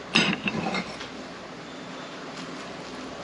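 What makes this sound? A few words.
fork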